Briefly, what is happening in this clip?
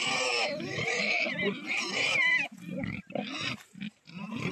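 Pigs squealing and grunting in repeated bouts, with short breaks between the calls.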